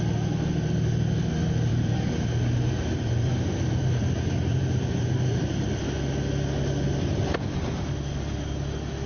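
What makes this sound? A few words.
engine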